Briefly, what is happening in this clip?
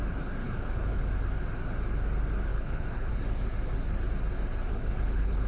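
Interior noise of a running London double-decker bus heard from the upper deck: a steady deep rumble from the engine and road, with an even hiss over it.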